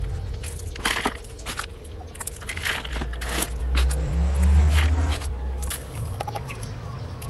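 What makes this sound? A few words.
birds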